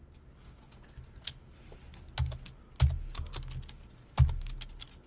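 A few scattered clicks and taps on a computer keyboard and mouse, the loudest about two, two and a half and four seconds in, each with a dull low thump.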